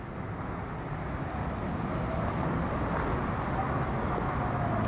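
Road traffic noise: a steady rush of passing vehicles that grows gradually louder.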